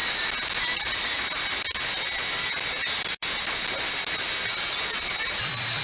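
Medium-wave AM reception on an SDR receiver with a Mini Whip active antenna: steady hiss and static with a high-pitched heterodyne whistle that drifts slightly down, the station buried in noise and interference. The level drops a little near the end.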